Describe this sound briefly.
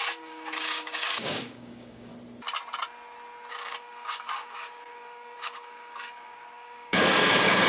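Hand sanding on the edge of a laminated plywood panel: short, scattered rubbing strokes.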